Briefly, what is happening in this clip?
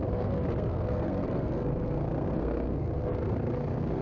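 Dirt bike engine running steadily while the bike is ridden.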